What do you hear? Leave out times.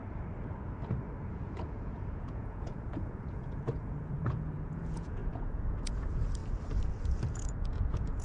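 Steady low rumble of wind and rippling water on an open boat.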